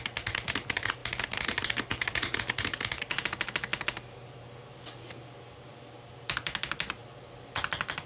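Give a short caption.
Feker K75 mechanical keyboard with stock Feker Corgi linear switches and double-shot PBT keycaps being typed on.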